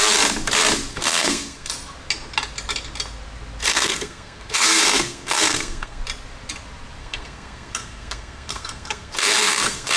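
Cordless power tool tightening the handlebar clamp bolts on a mini bike, run in short trigger pulls: three near the start, three around the middle and two near the end.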